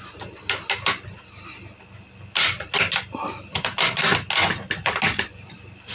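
A TOZ-8 single-shot .22 bolt-action rifle being handled: a few light clicks about half a second in, then a sharp metallic clack about two and a half seconds in, followed by a quick run of clicks and clacks as the bolt is worked.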